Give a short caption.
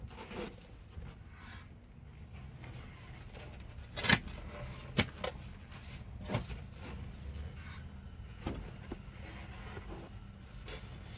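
Scattered knocks and scrapes of a spade working in stony soil.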